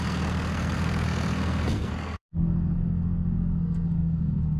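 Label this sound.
diesel engine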